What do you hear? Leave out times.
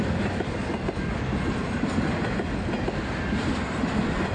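Container freight train wagons rolling past close by: a steady, loud rumble and clatter of steel wheels on the rails.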